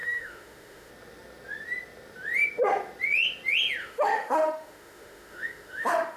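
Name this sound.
cockatiel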